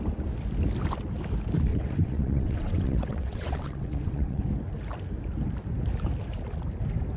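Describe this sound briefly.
Wind buffeting the microphone in a steady, gusting rumble, with small waves lapping and splashing irregularly at the shallow water's edge.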